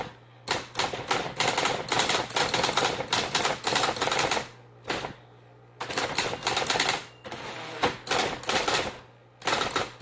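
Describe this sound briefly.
Smith-Corona Electra C/T electric typewriter being typed on fast.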